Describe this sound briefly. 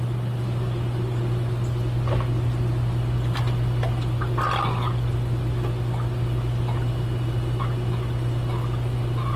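Aquarium water splashing and trickling as fry are moved between tanks.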